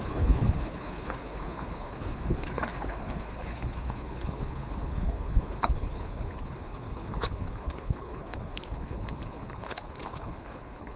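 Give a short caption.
Wind buffeting the microphone in heavy rain, with scattered small sharp taps, while a wet magnet-fishing rope is hauled in by hand.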